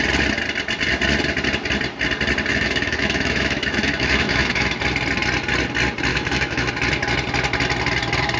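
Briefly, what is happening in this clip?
Cadillac CTS-V's supercharged V8 idling steadily.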